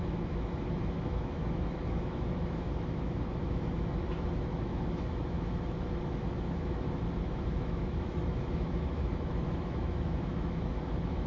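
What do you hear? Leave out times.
MAN Lions City A21 NL323 city bus idling steadily while stationary: its rear-mounted six-cylinder diesel runs with a constant low hum.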